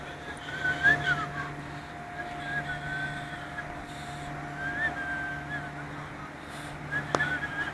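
Slowly moving passenger train coach with a steady low hum, and short high wheel squeals coming every couple of seconds. A single sharp click sounds near the end.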